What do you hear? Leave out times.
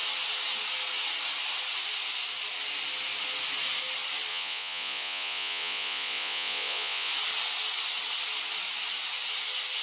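N-gauge model Shinkansen trains running on plastic elevated slab-track viaduct: a steady hiss of wheels on rail with a faint steady hum underneath.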